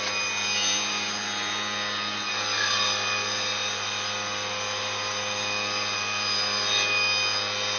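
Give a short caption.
Old cast-iron sawmill saw running with a steady hum while planks are fed through it, the blade cutting wood with a continuous rasping hiss.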